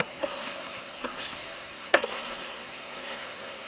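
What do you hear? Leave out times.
Beef frying in a pan with a steady sizzle, while a utensil stirs it and knocks against the pan at irregular moments, some knocks in quick pairs.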